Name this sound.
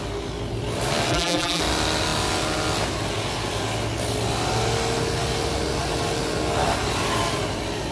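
power tool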